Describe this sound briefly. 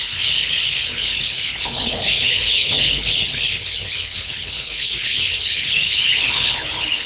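A budgerigar colony chattering.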